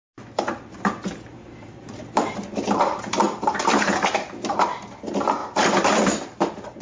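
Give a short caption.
Plastic sport-stacking cups clattering rapidly as they are stacked up and brought down on the mat, in quick runs of sharp clacks.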